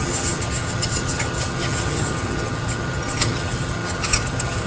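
A few faint, light ticks and clicks of small carburetor parts handled in the fingers, as a wire clip is fitted onto the float needle of a Holley 1904 one-barrel carburetor, over a steady low hum.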